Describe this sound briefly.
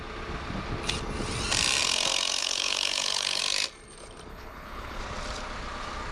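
Cordless impact driver hammering screws through a steel post-base bracket into a wooden post.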